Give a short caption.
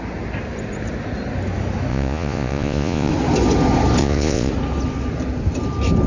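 Street traffic.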